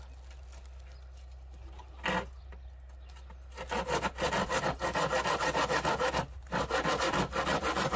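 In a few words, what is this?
hand saw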